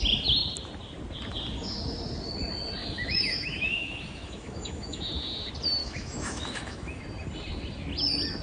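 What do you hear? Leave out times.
Several songbirds singing faintly, with short overlapping phrases from different birds, over a low steady background rumble.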